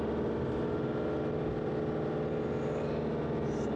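Motorhome engine running at a steady pitch as the vehicle crawls along.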